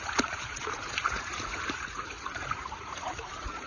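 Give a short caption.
Water trickling steadily in a small stream, with a few sharp knocks and rustles on top.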